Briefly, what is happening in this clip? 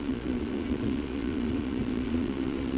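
A BS3 diesel bus cruising at steady highway speed, heard from inside its cab: a loud, unbroken engine drone with road and wind noise.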